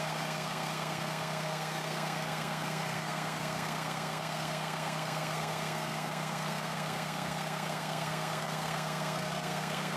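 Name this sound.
generator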